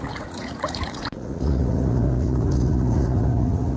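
Floodwater trickling and lapping for about a second, then an abrupt change to a steady, low engine hum of a motor vehicle running nearby.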